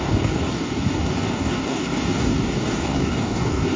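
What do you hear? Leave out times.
Small portable petrol engine running steadily at one constant speed, never revving up or down.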